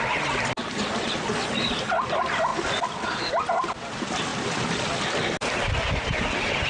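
Plains zebras calling: short, yelping barks in a few small clusters over the first half, against a steady outdoor hiss, with some low rumbling near the end.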